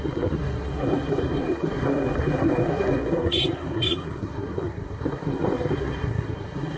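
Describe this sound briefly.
Motorcycle engine running.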